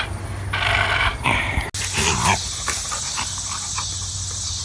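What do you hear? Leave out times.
Rhodesian ridgeback–pit bull mix dog making noisy breathing and grumbling sounds with a stick in its mouth.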